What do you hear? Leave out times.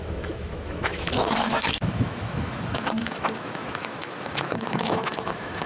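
A car tyre rolling slowly over small objects on asphalt and crushing them: gritty crunching with many sharp cracks and snaps.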